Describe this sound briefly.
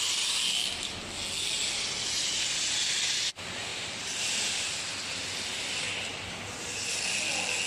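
Steady rushing, hissing workshop noise in a tyre shop.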